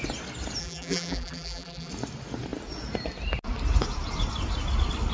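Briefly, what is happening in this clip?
Woodland songbirds singing, with many short chirps and trills overlapping throughout.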